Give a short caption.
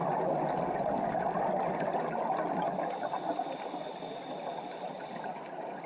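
Scuba breathing heard underwater.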